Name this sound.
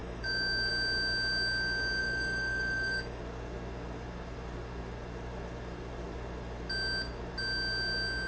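multimeter beeper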